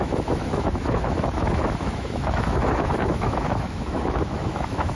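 Strong storm wind buffeting the phone's microphone in irregular gusts, over the steady noise of heavy surf.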